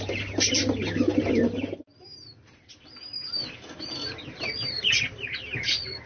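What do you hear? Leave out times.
Domestic pigeons cooing, several at once and overlapping, over a steady low hum.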